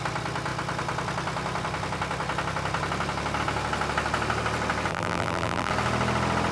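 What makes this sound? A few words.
tractor engine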